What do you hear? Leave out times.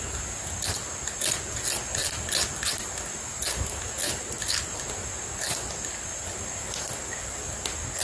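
A hand-held fire-starting striker scraped over and over onto tinder.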